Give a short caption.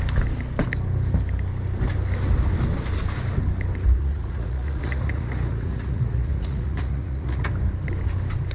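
Steady low hum of the fishing boat's machinery, with scattered short clicks and knocks on deck.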